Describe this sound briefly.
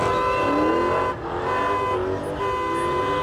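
Car horns honking in repeated long blasts, over car engines revving up and down.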